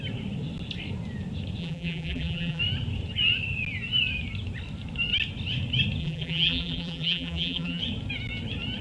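A chorus of small birds chirping and calling together, many short rising and falling notes overlapping, a few louder calls standing out now and then, over a steady low rumble.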